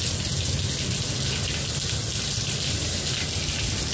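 Garden hose spraying a fan of water, squeezed at the nozzle end by a thumb, splattering across the glass of solar panels: a steady hiss and patter. A low rumble runs underneath throughout.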